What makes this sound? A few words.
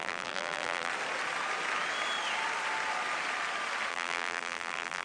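applause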